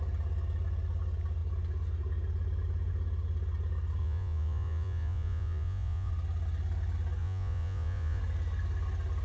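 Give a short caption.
Vortech-supercharged 3.8-litre V6 of a 2008 Jeep Wrangler Unlimited idling steadily.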